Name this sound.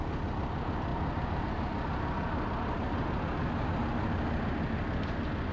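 road traffic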